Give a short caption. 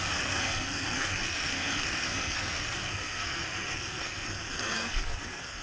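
Dirt bike engine running hard while climbing a steep dirt hill, heard through a helmet camera with heavy wind buffeting on the microphone. A single sharp thump late on.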